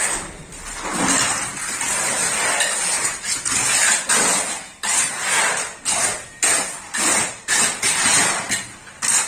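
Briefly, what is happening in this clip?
Steel trowel scraping and knocking through wet gravel concrete as it is spread over a table form: a long run of irregular scrapes and knocks.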